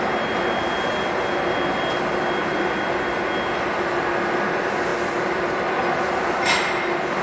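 Steady machine hum and hiss with faint steady tones, and one short sharp click just under seven seconds in.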